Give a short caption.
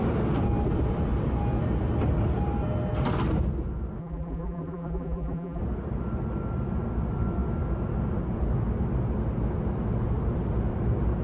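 Inside an E233-7000 series commuter train: steady car hum.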